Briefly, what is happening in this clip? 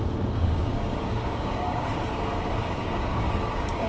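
Steady road and engine rumble inside a moving car's cabin.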